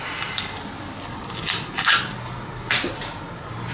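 A few short, sharp clicks and light knocks, the loudest about two seconds in, as the parts of a restored bottle jack are picked up and handled on a wooden workbench.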